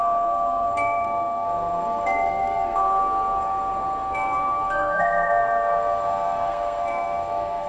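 Soundtrack of chime tones: bell-like notes at different pitches struck about once a second, each ringing on and overlapping the others. A soft hiss swells in near the end.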